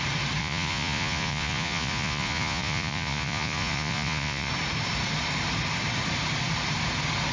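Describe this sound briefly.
Airbus A319ceo's twin jet engines running at taxi power as the airliner rolls toward the gate, a steady rumble with a thin high whine, slowly growing louder as it comes closer.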